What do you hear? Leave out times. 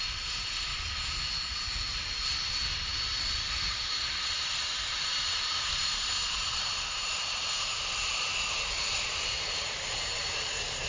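Four Lycoming ALF 502 turbofans of a BAe 146-100 at taxi power, a steady high-pitched whine over a low rumble.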